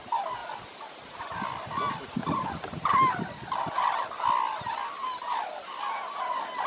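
A flock of red-crowned cranes calling as they take off and fly: many short calls, overlapping and repeated throughout.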